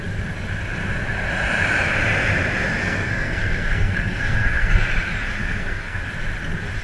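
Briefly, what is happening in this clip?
Ride noise from a bicycle on a gravel towpath: wind rumbling on the mic and tyres rolling over the path.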